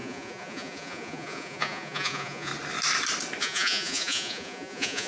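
Plastic food packaging crinkling and rustling in hands, with a few light clicks from about one and a half seconds in and a dense patch of crackling a second later.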